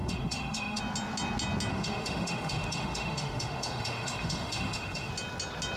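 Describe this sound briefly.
Level crossing's mechanical warning bell ringing rapidly and evenly as the crossing activates and the boom gates lower.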